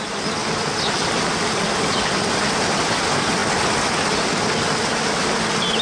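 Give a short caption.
Steady buzzing hum of insects over an even hiss.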